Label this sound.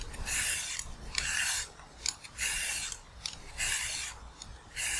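vegetable peeler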